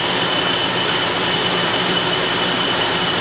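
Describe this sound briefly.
Metal lathe running, a carbide tool turning down a grade 8 steel bolt under flood coolant: a steady machine drone with a constant high whine.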